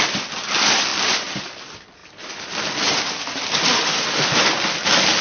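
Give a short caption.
Large clear plastic bag crinkling and rustling in repeated bursts as it is handled and pulled away.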